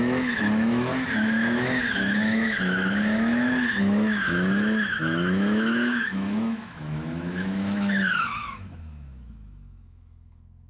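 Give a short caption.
BMW E46 3 Series doing donuts.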